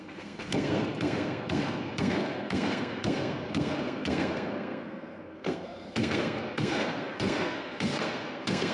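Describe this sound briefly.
Hammer blows smashing a computer hard drive inside a PC tower case to destroy its data. There are a few scattered sharp blows first.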